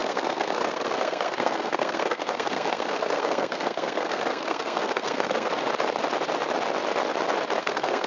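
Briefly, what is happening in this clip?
Running sound inside a JNR KiHa 40 series diesel railcar at speed: a steady, dense rattling rumble of the wheels on the rails under the car, with its diesel engine pulling.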